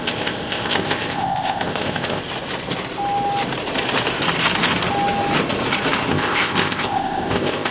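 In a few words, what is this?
copier beep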